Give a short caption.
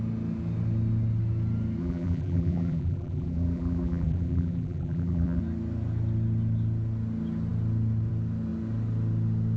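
Cessna 421's twin geared, turbocharged Continental six-cylinder engines at takeoff power, heard from inside the cockpit during the takeoff roll and climb-out.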